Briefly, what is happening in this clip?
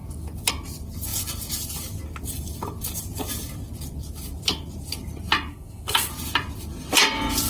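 Metal clicks and light scraping as a hand tool works the shift lever on a Porsche Boxster 986's gearbox, moving it through its travel.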